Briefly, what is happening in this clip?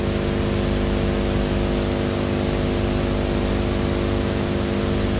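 Steady electrical mains hum with hiss on the soundtrack of a silent film transfer, unchanging throughout. There is no sound from the filmed scene.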